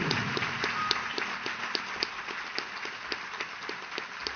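Audience applauding, with one person's claps close by standing out sharply a few times a second.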